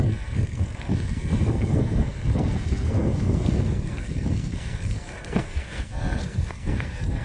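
Mountain bike descending a dirt singletrack: tyres rumbling over the dirt, with the bike rattling and knocking over bumps and wind buffeting the camera microphone.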